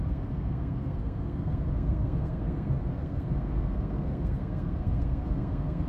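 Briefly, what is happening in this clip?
Car driving at steady highway speed, heard from inside the cabin: a constant low rumble of tyre and engine noise.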